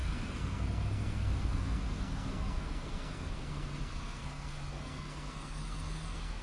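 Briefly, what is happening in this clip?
Street traffic: a car engine running with a low, steady hum that shifts slightly in pitch, over a general roadway rumble.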